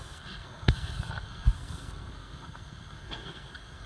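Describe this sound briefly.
Low steady rumble of a car idling, heard from inside the cabin.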